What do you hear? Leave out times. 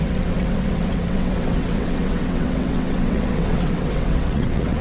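Vehicle engine running steadily while the vehicle drives slowly through floodwater on a dirt track, heard from inside the cab.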